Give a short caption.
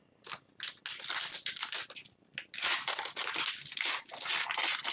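Upper Deck Series 1 hockey trading cards being handled and flipped through.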